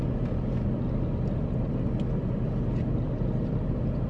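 Steady low hum of an idling car heard inside the cabin, with a few faint clicks.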